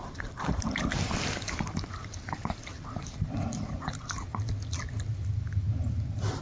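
A Shih Tzu chewing on a bully stick: irregular biting and gnawing clicks, a few of them sharper crunches, coming at uneven intervals.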